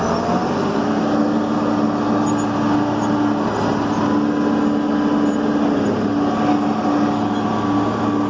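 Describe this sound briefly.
Farm tractor pulling a grain cart, its engine running steadily as heard from inside the cab.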